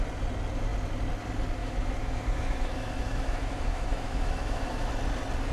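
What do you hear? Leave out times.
KTM 790 Adventure's LC8c 799 cc parallel-twin engine running under way at low speed.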